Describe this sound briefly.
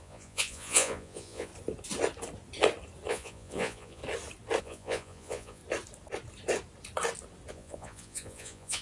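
Close-up mouth sounds of a person biting and chewing crisp lettuce leaves.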